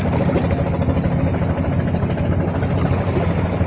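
An engine running steadily at an even pitch, a constant low drone with no change in speed.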